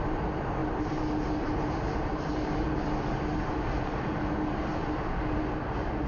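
MTR M-train electric multiple unit running at steady speed, heard from inside the carriage: an even rumble of wheels on rail with a steady hum held at one pitch.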